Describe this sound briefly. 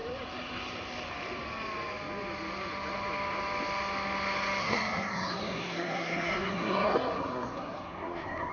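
A Dynamax 127 mm electric ducted fan whining.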